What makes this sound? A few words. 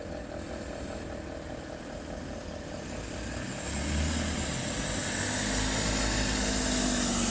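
siren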